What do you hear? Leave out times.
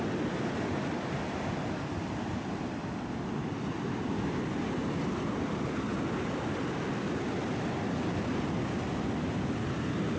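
Heavy surf breaking on a sandy beach, mixed with strong wind buffeting the microphone: a loud, unbroken rushing noise.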